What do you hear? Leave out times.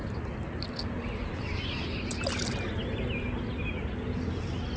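Steady low wind rumble on a chest-mounted microphone, with scattered small clicks and rustles from handling the line and hook and from a jacket sleeve brushing the mic. Faint bird calls sound now and then.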